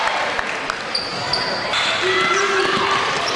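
A basketball bouncing on a gym's hardwood floor during play, a few short knocks, over the chatter and shouts of players and spectators in an echoing gymnasium.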